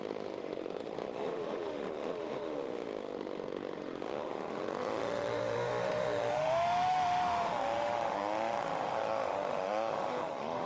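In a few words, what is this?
chainsaw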